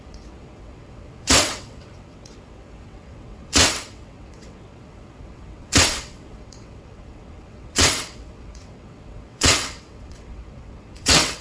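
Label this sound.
air rifle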